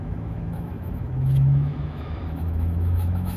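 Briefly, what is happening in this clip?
Drawing strokes scratching on sketchbook paper, steady and continuous. Several low rumbling swells come and go in the first two-thirds.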